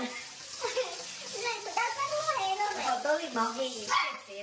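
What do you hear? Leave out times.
A man and a woman laughing and talking, their voices running on without pause over a steady hiss.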